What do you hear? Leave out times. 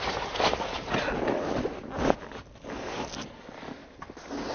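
Heavy nylon seat cover rustling and scraping as it is pulled and tugged over a utility vehicle's seat back, in irregular rasps.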